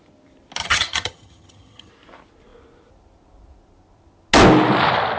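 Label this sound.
rifle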